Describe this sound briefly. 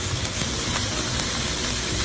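Batter and bean sprouts frying in hot oil on a wide flat pan: a steady sizzle.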